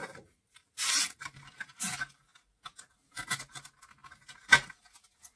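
Short rubbing and scraping scuffs of hands working thin plastic tubing against a soap dispenser's plastic housing, with one sharp click about four and a half seconds in.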